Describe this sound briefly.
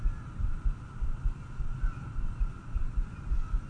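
Wind buffeting an action camera's microphone: an uneven low rumble with frequent thumps. Behind it runs a steady high-pitched hum.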